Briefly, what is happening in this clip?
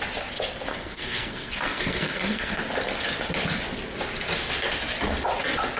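Newborn puppies nursing at their mother: faint, scattered suckling smacks and clicks.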